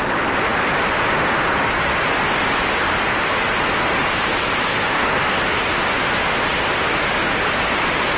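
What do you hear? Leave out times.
Steady rushing airflow on an onboard camera aboard a flying RC model ASW28 glider, with a faint steady hum from its nose-mounted propeller motor running underneath.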